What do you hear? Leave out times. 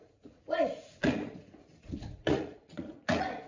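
Plastic bottles partly filled with liquid being flipped and landing on a tabletop, giving repeated sharp thuds and knocks. Children's excited voices come between the throws.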